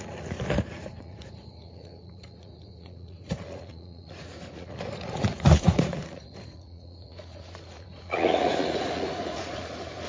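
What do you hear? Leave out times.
Traxxas RC car driving on grass in bursts of throttle, its tyres scrabbling over the turf.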